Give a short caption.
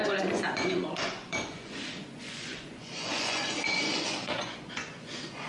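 Metal cutlery clinking against ceramic soup bowls and a plate: spoons dipping into and tapping the bowls, a series of sharp, irregular clinks.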